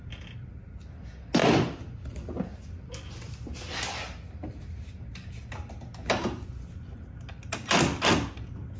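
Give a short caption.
Hand tools knocking and clanking against metal as a bolt in a car's engine bay is worked off: a string of separate sharp knocks.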